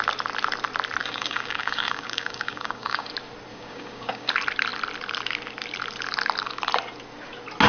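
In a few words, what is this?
pouring water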